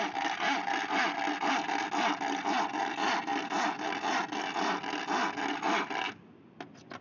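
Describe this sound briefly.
An iron rod is scraped hard and fast against a curved rusty iron plate stood in wet sand, making a continuous grinding rasp with a ringing buzz. It is the noise used to drive sea worms (sasing) up out of the sand.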